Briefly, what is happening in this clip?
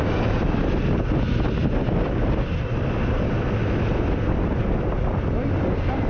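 Honda X4 motorcycle's inline-four engine under way, its pitch rising as it accelerates.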